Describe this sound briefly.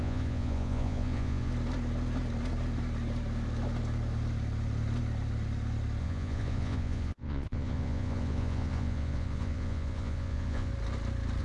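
BMW R1200GS Adventure boxer-twin engine running at steady low revs while riding over loose gravel, with tyre and wind noise.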